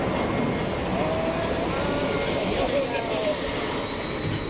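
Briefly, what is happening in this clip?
Roller coaster car (an S&S 4D Free Spin coaster) climbing its lift hill with a steady mechanical clatter.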